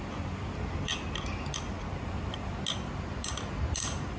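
Light, sharp metallic clicks and taps, a handful spread irregularly with the loudest near the end, as a metal front cover plate is pressed and fitted into place on an industrial five-thread overlock sewing machine.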